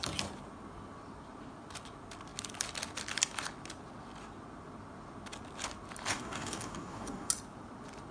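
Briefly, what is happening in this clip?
Metal fork and knife handling food in a disposable takeaway box: scattered light clicks and crinkling rustles in short clusters.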